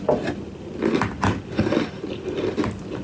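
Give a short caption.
A person chewing a mouthful of crunchy Sour Patch Kids cereal.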